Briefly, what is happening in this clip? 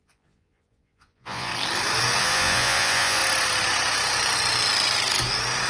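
Battery-powered hydraulic pipe press tool crimping a press fitting onto a pipe.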